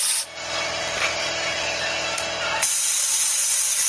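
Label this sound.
spray gun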